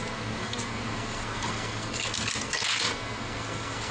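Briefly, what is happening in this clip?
Steady low hum in the background while hands work on the mower's clutch wiring.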